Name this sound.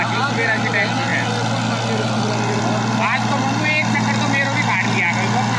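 tractor engine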